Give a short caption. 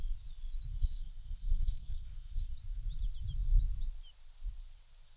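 Birds singing in a dawn chorus.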